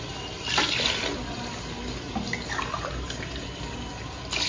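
Water poured from a glass into an aluminium pressure cooker of chicken curry, splashing into the pot in two louder pours, about a second in and near the end.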